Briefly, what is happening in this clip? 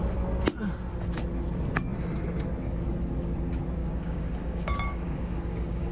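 A fishing boat's engine and deck machinery running steadily with a low drone, with a few separate knocks and clicks on deck.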